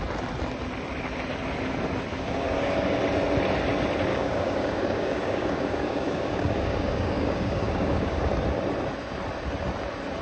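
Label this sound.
ATV engine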